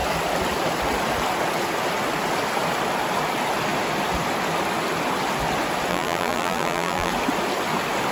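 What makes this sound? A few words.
creek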